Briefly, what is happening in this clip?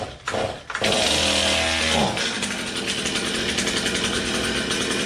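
Stihl two-stroke chainsaw being pull-started: a few quick starter-cord pulls.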